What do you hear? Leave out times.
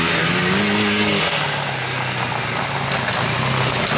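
Small quad (ATV) engine revving.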